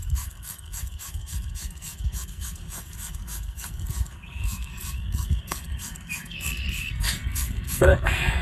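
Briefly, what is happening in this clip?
Trigger spray bottle of waterless car wash being squeezed again and again onto a car's rear panel, a run of short clicks and squirts over a low wind rumble on the microphone.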